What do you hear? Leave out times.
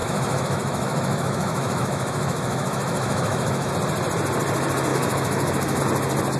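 Helicopter in level flight heard from inside the cabin: engine and rotor running with a steady low hum under a wide even roar.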